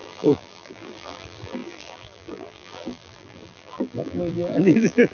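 People's voices in short bursts of talk or calling out, once briefly near the start and more densely near the end, over a quiet outdoor background.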